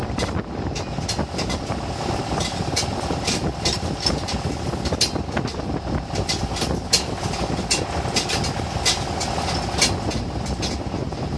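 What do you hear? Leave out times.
Tractor engine running steadily as it pulls a passenger trailer over a bumpy track, with the trailer rattling and knocking irregularly throughout.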